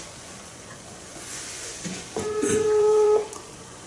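A phone's ringback tone through its speaker: one steady beep about a second long, a little past halfway, with a click just before it. It is the outgoing call ringing at the other end, not yet answered.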